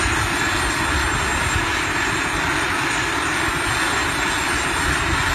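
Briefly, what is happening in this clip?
Small jet turbines of a jet-powered hoverboard running steadily, a loud, even rushing noise that holds the same pitch throughout.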